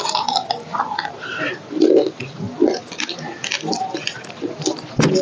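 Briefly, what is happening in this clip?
Close-miked chewing and biting of roast chicken by two people eating with their hands: a run of short, sharp clicks and mouth noises.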